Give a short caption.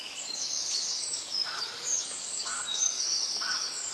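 Several small wild birds chirping, whistling and trilling, with a short lower note repeated now and then.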